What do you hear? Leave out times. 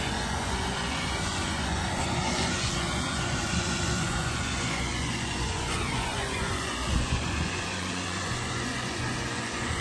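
Pressure washer running: steady engine hum under the loud hiss of high-pressure water spraying onto concrete, the hiss wavering as the spray moves.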